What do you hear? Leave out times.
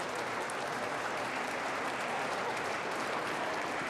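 Applause: a crowd of parliament members clapping steadily, many hands at once.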